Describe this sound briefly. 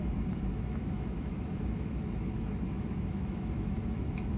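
Steady low rumble inside a Boeing 737 cabin taxiing after landing: the jet engines at idle and the airliner rolling along the taxiway, with a few faint clicks.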